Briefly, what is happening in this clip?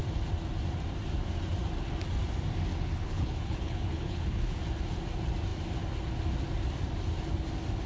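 Steady road noise inside a Tesla's cabin at highway speed in heavy rain: a low rumble of tyres on wet pavement with the hiss of rain and spray on the car, and a faint steady hum.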